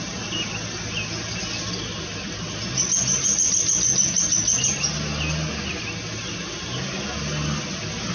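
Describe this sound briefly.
Small birds calling: faint high chirps throughout.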